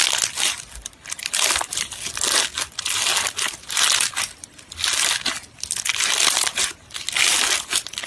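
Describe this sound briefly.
Crunchy slime squeezed and kneaded by hand, crackling and popping. Faint scattered crackles for the first part.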